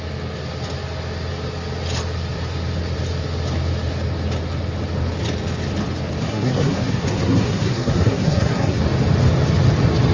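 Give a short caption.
A miniature railway locomotive's engine running steadily and growing louder as it draws near, with scattered sharp clicks over it.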